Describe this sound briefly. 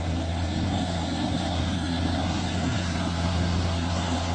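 Kubota L4508 tractor's diesel engine running steadily under load as it pulls a rotavator through a flooded paddy field. It grows louder as the tractor passes close by.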